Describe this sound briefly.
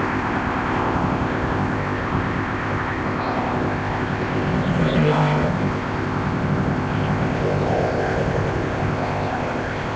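Twin-engine jet airliner's engines at takeoff thrust during the takeoff roll.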